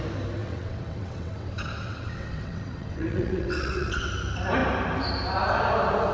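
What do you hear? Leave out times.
Badminton doubles rally.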